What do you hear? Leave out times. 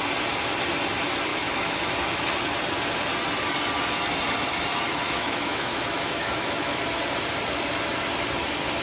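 Sawmill band saw cutting lengthwise through an old coconut-palm (glugu) log: a steady, dense sawing noise from the blade and mill machinery.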